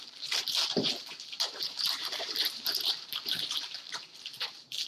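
Plastic packaging around a bundle of diamond-painting drill baggies crinkling and rustling as it is handled, a rapid, irregular crackle.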